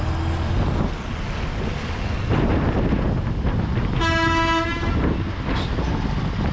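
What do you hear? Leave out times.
Bus engine running as the bus rolls slowly, heard from inside the bus.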